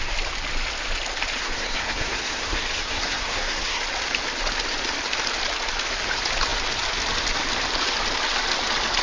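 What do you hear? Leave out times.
Mountain stream rushing and splashing over rocks and a small waterfall, a steady loud rush.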